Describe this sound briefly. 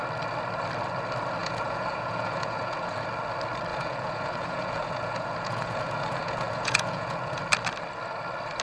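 Steady rumble of riding noise, tyres on asphalt and wind, picked up by a handlebar-mounted camera.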